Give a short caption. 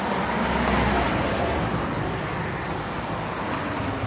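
A road vehicle going by.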